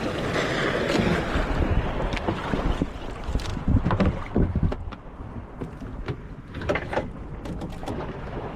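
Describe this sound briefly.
Small boat on a choppy sea: water splashing and slapping against the hull in uneven bursts, with wind buffeting the microphone.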